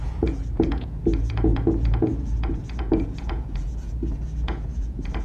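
Marker pen writing on a whiteboard: a run of short, irregular strokes as a line of handwriting is put down.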